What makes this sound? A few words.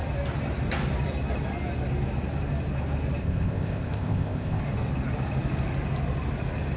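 street crowd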